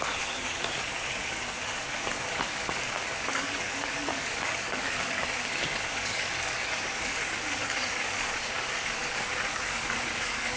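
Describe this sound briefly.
Steady hiss of falling water, with a scattered handful of light clicks.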